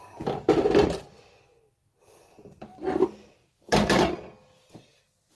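A small lidded pot being set down and shifted on a gas hob, scraping and knocking against the pan support in two main clatters, about a second in and near four seconds, with a smaller one in between.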